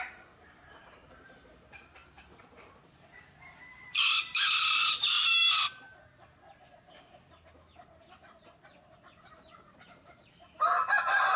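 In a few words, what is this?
rooster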